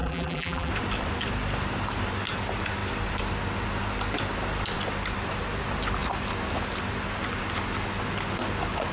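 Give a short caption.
Close-up chewing of slices of tender raw beef.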